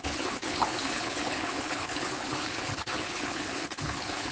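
Breaded chicken deep-frying in hot oil in a pan, with a steady, vigorous sizzle. A dull knock comes at the very start and another near the end.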